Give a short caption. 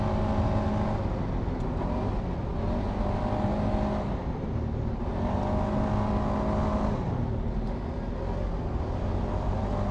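Polaris Sportsman 570 ATV's single-cylinder engine running steadily at high revs under way, heard from the rider's seat. The engine note dips and picks back up several times as the throttle comes off and on.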